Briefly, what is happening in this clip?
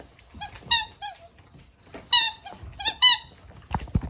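Squeaky toy being chewed by a puppy.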